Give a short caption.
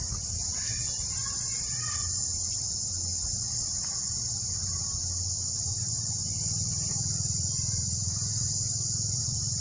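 Steady, high-pitched buzzing chorus of insects, with a low rumble underneath.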